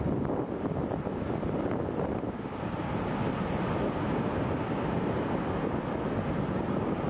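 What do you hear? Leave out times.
Wind buffeting the microphone over the steady distant rumble of a Boeing 737's jet engines as the airliner rolls out along the runway after landing.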